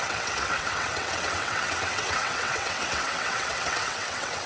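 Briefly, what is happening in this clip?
OO gauge model train running on the track: a steady whirring rumble of motor and wheels on rail.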